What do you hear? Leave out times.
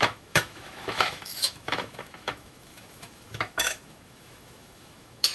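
Metal kitchen utensils clinking and knocking against a stainless steel frying pan and dishes.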